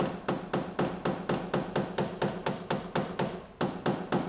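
Rapid, light hammer taps, about four a second, tapping down a high spot on a car hood's sheet metal during paintless hail-dent repair, with a brief pause about three and a half seconds in.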